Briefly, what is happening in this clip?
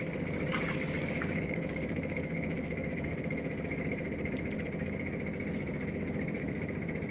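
A boat's engine running steadily on the river, a constant even hum.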